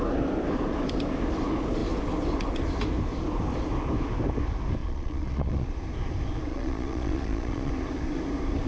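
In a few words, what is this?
wind noise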